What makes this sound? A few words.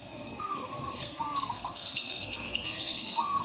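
zebra dove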